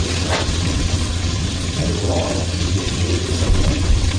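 Flour-dredged chicken pieces frying in hot oil in a pot, a steady sizzle. A brief knock about half a second in and a low thump near the end.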